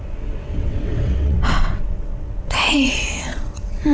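A woman's breathing close to the microphone: a quick breath in about halfway through, then a longer sigh out near the end with a brief voiced note in it.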